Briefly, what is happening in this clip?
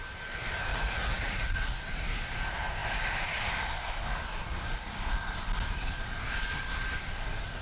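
Lockheed Martin F-35A's single Pratt & Whitney F135 turbofan at taxi power: a steady jet whine of several high tones over a low rumble.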